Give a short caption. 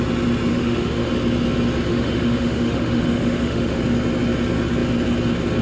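2001 York 2-ton air conditioner running steadily: an even hum with a few steady tones over a constant rush of fan noise.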